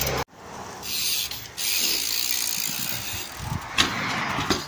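Dirt jump bike rolling, its rear freewheel hub ticking as it coasts, with a sharp knock about four seconds in as the wheels meet the stone wall edge.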